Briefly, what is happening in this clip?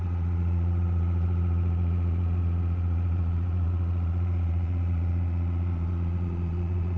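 LLY Duramax 6.6-litre V8 turbodiesel running steadily as the truck drives, heard from inside the cab.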